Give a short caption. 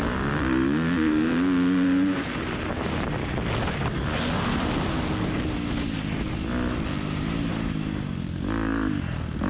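Motocross bike's engine heard from on board, revving up through the throttle and dropping back again and again.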